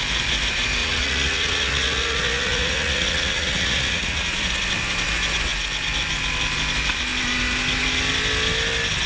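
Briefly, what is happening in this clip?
2015 Yamaha R1's crossplane inline-four engine, heard from on the bike, its revs rising and falling as the rider accelerates and eases off through bends, with wind rushing over the microphone.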